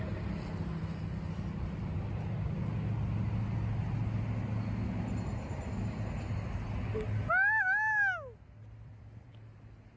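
Low, steady rumble of a freight train receding down the track, which cuts off abruptly about seven and a half seconds in. Right at the cut-off a man lets out a falsetto "woo" that rises and falls twice over about a second.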